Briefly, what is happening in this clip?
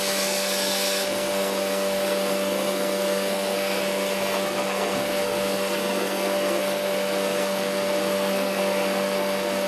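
A CNC router with an automatic suction-cup sheet loader running: a steady machine drone with a constant hum. A few short hisses of air break through it.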